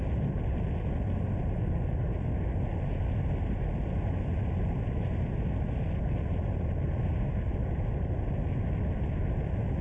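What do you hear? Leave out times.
Steady low rumble of a car driving along a mountain road, with engine, tyre and wind noise.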